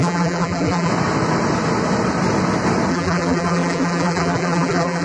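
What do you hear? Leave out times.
Steady low rumble of road and engine noise heard from inside a car cabin while driving through a road tunnel, the tunnel walls closing the sound in.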